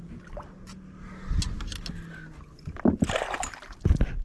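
A small bass splashing and thrashing at the surface beside the boat as it is reeled in. Over a steady low hum, a burst of splashing about two and a half seconds in is followed by a few sharp knocks and low thumps.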